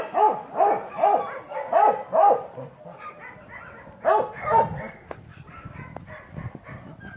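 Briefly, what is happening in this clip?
A dog barking and yipping in quick runs of short calls.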